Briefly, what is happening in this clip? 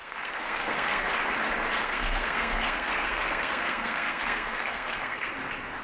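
Concert audience applauding.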